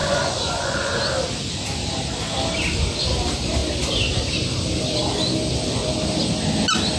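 Lutino cockatiel chirping softly, with faint, wavering whistled notes and a few scattered thin chirps, then one short, sharp chirp near the end that is the loudest sound.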